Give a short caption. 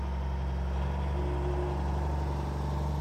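A heavy truck's diesel engine running with a loud, steady drone.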